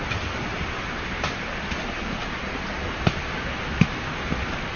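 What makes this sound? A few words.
weeding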